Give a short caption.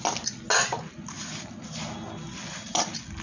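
Hands kneading flour and water into a stiff dough in a steel bowl, with sharp metallic clinks against the bowl.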